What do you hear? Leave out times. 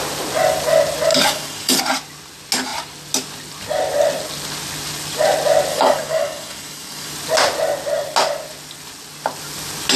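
Sliced pork sizzling in a nonstick frying pan while a metal spoon stirs it, scraping and clicking against the pan in quick runs of strokes.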